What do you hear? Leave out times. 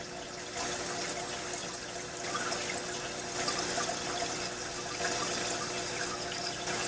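Reef aquarium's water circulation: steady trickling and splashing of moving water over a constant low hum.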